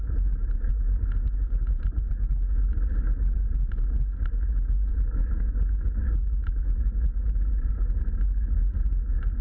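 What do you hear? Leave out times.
Steady, loud, low rumble from a camera mounted on a mountain bike riding up a gravel track: wind and riding vibration on the camera's microphone.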